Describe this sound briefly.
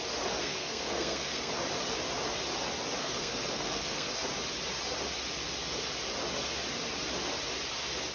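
Water spraying from a hose wand onto a soaked area rug.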